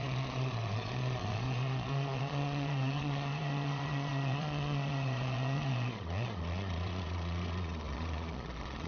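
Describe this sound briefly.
Stihl 088 chainsaw's two-stroke engine running a surface-drive propeller that churns water in the hull, its pitch wavering and dipping with the throttle.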